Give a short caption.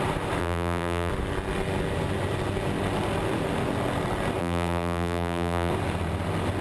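Helicopter engine and rotor running steadily, heard from aboard: a constant droning hum under a rushing noise.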